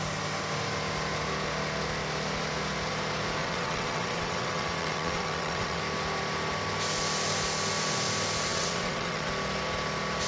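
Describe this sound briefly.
Coltri MCH 6 electric high-pressure breathing-air compressor running steadily as it fills a scuba cylinder.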